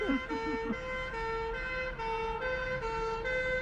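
Two-tone siren of a fire and rescue engine, stepping back and forth between two close pitches, with brief laughter over it in the first second.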